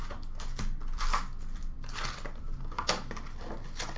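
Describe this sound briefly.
Hockey card pack wrappers being torn open and crinkled, with cards handled in between.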